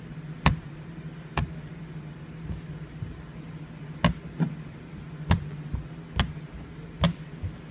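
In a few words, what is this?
hand tapping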